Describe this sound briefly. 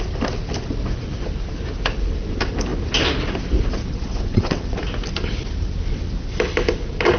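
Irregular small clicks and scrapes of a screwdriver working screws out of a motorcycle's side fairing, over a steady low hum.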